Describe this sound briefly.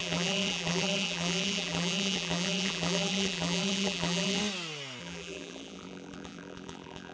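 Stihl MS 661 chainsaw's big single-cylinder two-stroke engine at full throttle cutting through a log.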